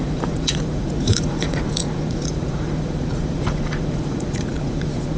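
Close-miked chewing of a crunchy snack on a wired earbud microphone held near the mouth. A few sharp crunches come in the first two seconds, then softer chewing.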